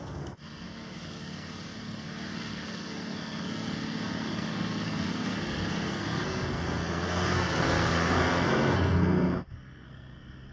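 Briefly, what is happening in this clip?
Toyota Land Cruiser 80 Series four-wheel drive driving along a sandy bush track. The engine grows louder as it approaches and fades as it moves off, in several clips that cut off abruptly.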